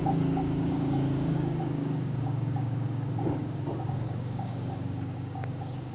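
A low, steady hum made of several pitches, slowly fading away, with faint soft ticks over it.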